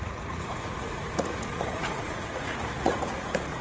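Steady outdoor rumble with a few sharp pops of soft-tennis balls struck by rackets: one about one and a half seconds in, and two more near the end.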